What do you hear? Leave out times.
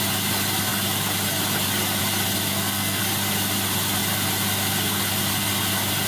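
Hoover Dynamic front-loading washing machine in the wash phase of a Delicate 40 cycle, its motor turning the drum of laundry with a steady low hum over a soft hiss.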